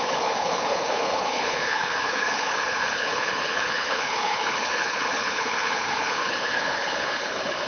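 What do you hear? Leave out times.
Handheld hair dryer running steadily on hot air, used to heat-shrink cellophane gift-basket wrap: an even rushing blow with a faint steady whine.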